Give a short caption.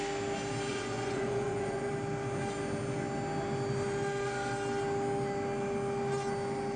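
Spindles of a double-head CNC router running while their bits engrave an MDF board. The sound is a steady whine made of several level tones over a hiss of cutting noise.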